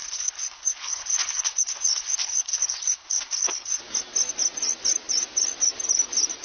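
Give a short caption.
Nestling songbirds begging from the nest.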